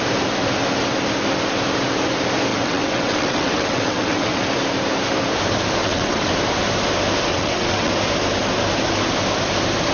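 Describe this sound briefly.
Steady rushing water noise from a moving cruise boat's wake and hull, with a faint steady engine hum underneath.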